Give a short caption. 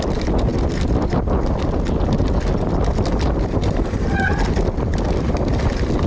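Mountain bike riding down rough singletrack: a steady, loud rumble of tyres on the trail and wind on the camera.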